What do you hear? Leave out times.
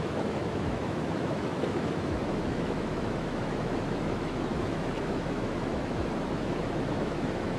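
Shallow river flowing steadily over rocks and gravel, an even rush of water.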